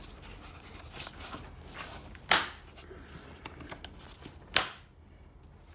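Spring clips on a BMW F20 118i's air filter housing lid being snapped shut by hand: two sharp snaps about two seconds apart, with light scraping and handling of the plastic box between them.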